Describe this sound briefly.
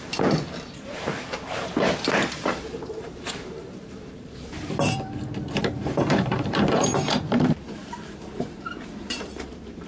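Metal hand tools clinking and rattling as they are handled and taken down from nails on a wooden post: a series of sharp clinks and knocks in clusters.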